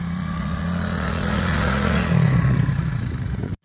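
Kazuma Falcon 90cc quad's small single-cylinder four-stroke engine running under way, its note changing a little over two seconds in. The sound cuts off suddenly near the end.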